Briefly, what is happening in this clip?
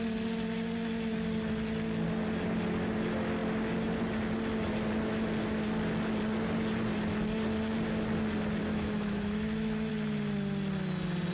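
DJI F450 quadcopter's motors and propellers buzzing steadily, heard close up from a camera on the frame.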